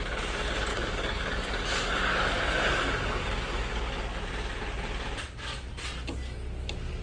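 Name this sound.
wooden crate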